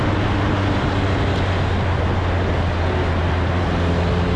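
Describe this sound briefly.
Kawasaki ZRX1100's inline-four engine running steadily at cruising speed, its pitch rising gently a few times as it picks up speed. Wind and road noise rush over the microphone throughout.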